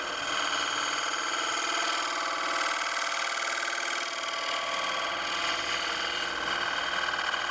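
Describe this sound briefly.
Spindle gouge cutting decorative beads into the side grain of a wooden bowl spinning on a wood lathe.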